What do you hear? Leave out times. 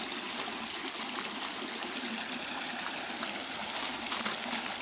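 Shallow stream trickling steadily over stones.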